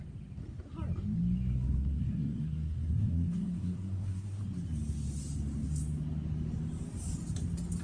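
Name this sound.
engine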